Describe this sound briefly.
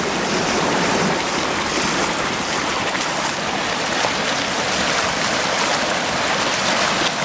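Flash-flood water rushing through a normally dry desert canyon.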